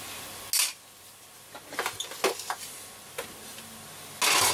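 Scattered clicks, taps and knocks of a screwdriver and hands working inside a wooden radio cabinet, with a louder scraping rustle near the end. A low hum stops with a click just under a second in.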